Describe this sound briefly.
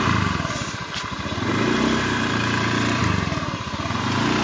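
Small motor scooter engine running.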